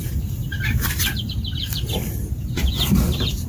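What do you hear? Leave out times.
Backyard chickens: many short, high peeps of young chicks with occasional clucks, over a steady low rumble. A few thumps break in.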